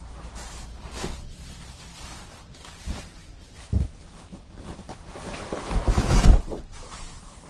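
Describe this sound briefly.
Cardboard box and packing material being handled as items are lifted out.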